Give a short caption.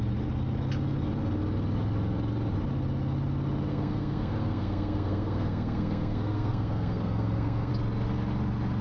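Dodge W150 square-body pickup's engine heard from inside the cab.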